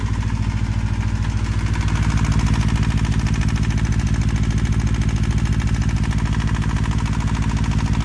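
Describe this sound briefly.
Boat's inboard engine running steadily at fast idle, heard through the open engine compartment.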